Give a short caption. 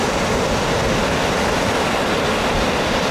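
Ocean surf breaking and washing up a sandy beach: a steady rush that swells a few times as waves run in, with wind rumbling on the microphone.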